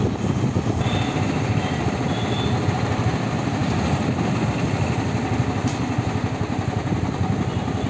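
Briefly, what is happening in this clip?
Steady road-traffic noise on a busy street.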